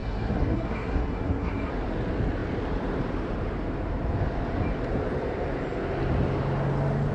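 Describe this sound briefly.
Steady rumble of wind on the microphone and tyres rolling over a track, from an e-bike being ridden.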